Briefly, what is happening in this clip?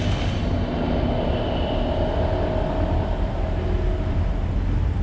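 A car driving: steady engine and tyre road noise with a low rumble and a faint hum that drifts in pitch.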